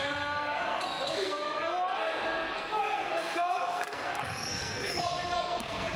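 Basketball being dribbled on a hardwood gym floor, with indistinct shouts from players, echoing in a large gym.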